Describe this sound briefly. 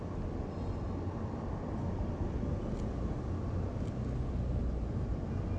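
City street traffic.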